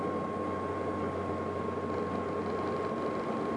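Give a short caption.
Cabin sound of a Saab 340B turboprop airliner descending to land: the steady drone of its propellers and engines with a low hum underneath.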